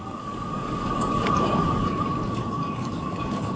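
A single steady high tone held throughout, over faint rustling and scraping of cord being pulled across a corroded zinc plate, with one sharp click a little under one and a half seconds in.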